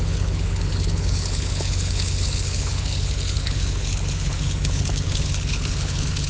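Diced steak sizzling and crackling in a cast-iron skillet on a camp stove, full of small ticks, over a steady low rumble.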